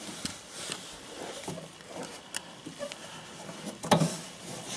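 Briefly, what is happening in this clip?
People grunting and breathing hard with effort while stretching a rubber V-belt onto a snowblower's auger pulley by hand, with clicks and rustling from the belt and hands.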